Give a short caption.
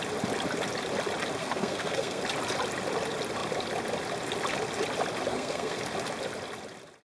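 Spring water trickling over a mossy lip into a small rock pool, a steady trickle and splash.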